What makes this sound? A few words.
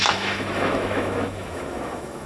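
rifle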